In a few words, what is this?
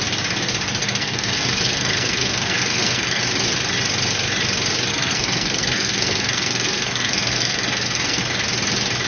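bicycle freehub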